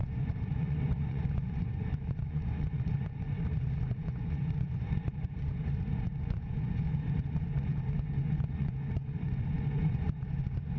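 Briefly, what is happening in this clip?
Steady, loud rumble of wind buffeting a handlebar-mounted GoPro's microphone as a road bike descends fast on a mountain road.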